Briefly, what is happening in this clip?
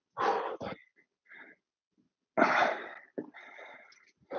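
A man breathing hard while exercising with a resistance band.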